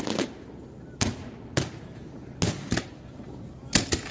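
Aerial fireworks bursting: a rapid cluster of crackling reports at the start, then about six separate sharp bangs at irregular intervals through the rest.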